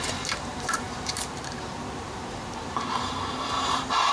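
Homemade slime handled close to the microphone: a few faint, short sticky clicks as it is squeezed in the hand, then a short hiss near the end.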